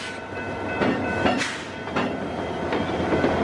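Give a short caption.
Freight train cars rolling past, wheels clicking over rail joints.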